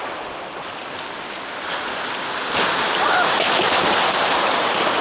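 Ocean surf washing on a rocky shore, a steady hiss that grows louder about two and a half seconds in. A few sharp knocks and clatters sound over it near the end.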